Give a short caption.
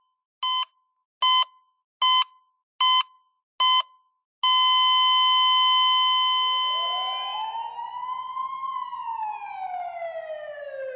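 Dispatch alert tones.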